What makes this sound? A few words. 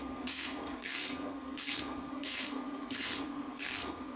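ratchet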